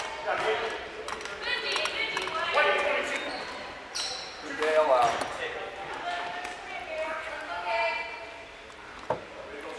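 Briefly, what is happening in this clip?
Gymnasium sound during a youth basketball game: a basketball bouncing on the hardwood floor, thuds and indistinct voices of players and spectators, echoing in the large hall.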